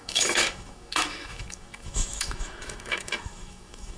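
Small metal charms clinking in a wooden tray as a hand picks through them, heard as a few separate sharp clicks a second or so apart.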